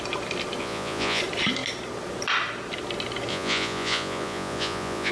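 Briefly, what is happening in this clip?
Stainless steel cocktail shaker being shaken.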